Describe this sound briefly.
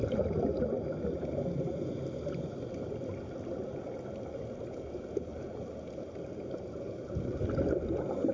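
Muffled underwater churning and gurgling of air bubbles streaming up from helmet-diving helmets, heard through water, with a few louder swells.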